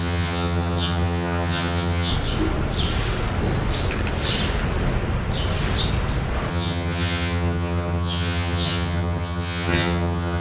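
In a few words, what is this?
cat eating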